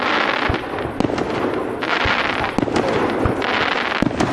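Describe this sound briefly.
Aerial fireworks display.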